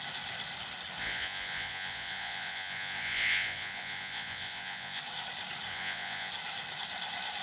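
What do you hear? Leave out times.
Bicycle being ridden, its drivetrain giving a steady ratchet-like ticking whir, with a few sharp clicks and rattles now and then.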